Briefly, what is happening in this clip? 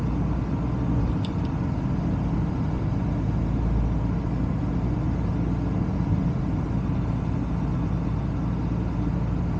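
A car driving along a road, heard from outside the car: a steady low rumble of tyres, engine and wind.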